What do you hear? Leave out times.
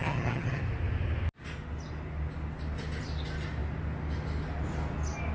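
Diesel train engine idling, a steady low pulsing hum.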